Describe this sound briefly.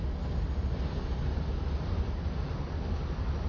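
Steady road and engine noise inside a car's cabin cruising at highway speed: a loud, constant low rumble.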